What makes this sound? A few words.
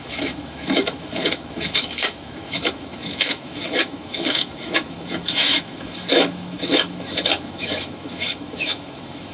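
eraser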